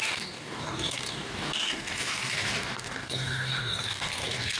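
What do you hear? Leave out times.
Water splashing and sloshing in a steel bowl as blanched cauliflower florets are rinsed by hand in cold water, in irregular splashes with an occasional clink against the bowl.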